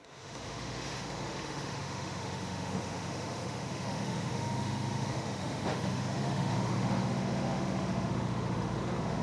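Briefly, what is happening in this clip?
An engine running steadily with a low, slightly wavering drone.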